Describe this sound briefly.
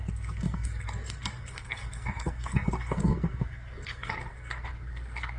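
Small dog eating fruit salad from a bowl: faint chewing and crunching.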